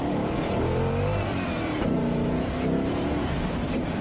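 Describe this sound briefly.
Off-road 4x4 competition vehicle engines revving up and falling back again and again over a steady engine rumble.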